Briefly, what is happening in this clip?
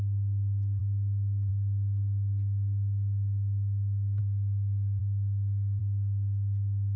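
A steady low hum held at one pitch, with a few faint clicks and taps scattered through it.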